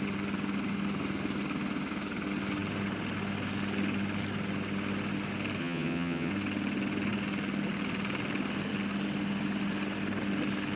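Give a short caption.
Bell AH-1Z Viper and UH-1Y Venom helicopters running on the ground with their rotors turning: a steady turbine hum and rotor noise.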